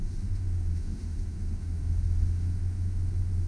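2001 Chevrolet Silverado 2500 pickup's engine idling steadily with a low, even sound, freshly started without trouble.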